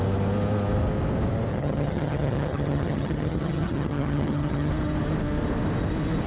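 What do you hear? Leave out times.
Rotax Max 125 cc two-stroke kart engine at racing speed, heard from on board the kart. Its pitch rises and falls again and again as the kart accelerates and brakes through the corners of a lap.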